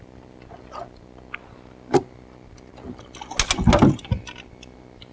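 A landing net and a hooked pike knocking and rattling against the side of a boat as the fish is netted: one sharp click about one and a half seconds in, then a short burst of knocks and clatter just before three and a half seconds in.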